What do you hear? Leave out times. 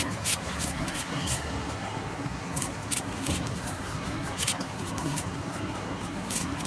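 A cat licking Churu paste from a squeeze tube.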